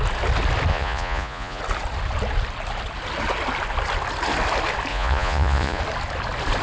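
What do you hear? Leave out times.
Small waves lapping and splashing against a rocky shoreline, with wind gusting on the microphone as an uneven low rumble.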